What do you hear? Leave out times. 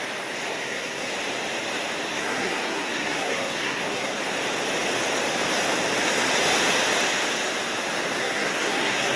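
Steady rush of ocean surf and moving water.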